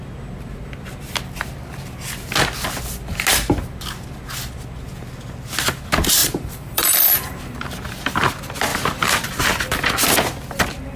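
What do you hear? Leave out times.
Paper handling.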